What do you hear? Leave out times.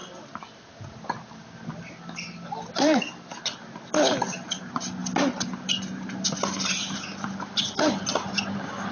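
Tennis rally on a hard court.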